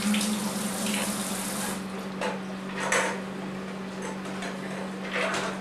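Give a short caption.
A few short knocks and rattles of a hollow plastic toy dome being picked up and handled, over a steady electrical hum.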